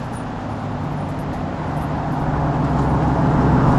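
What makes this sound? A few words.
vehicle engine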